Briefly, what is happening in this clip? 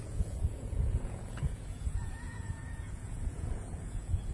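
Wind buffeting a phone microphone outdoors.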